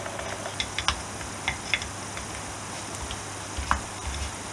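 Light, irregular metal clicks of long-nose pliers working against a motorcycle front brake backing plate at the speedometer drive, a dozen or so scattered ticks.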